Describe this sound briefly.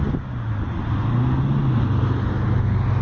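A motor vehicle engine running steadily with road noise.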